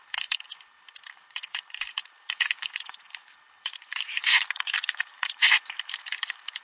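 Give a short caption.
Small metal clicks, taps and short scrapes of a hand tool working on an amplifier's metal parts and heatsink while a Darlington power pack is freed. There is an uneven run of sharp clicks.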